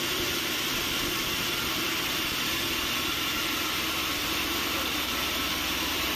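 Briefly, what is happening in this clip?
Band sawmill running, its engine and saw head making a steady mechanical noise.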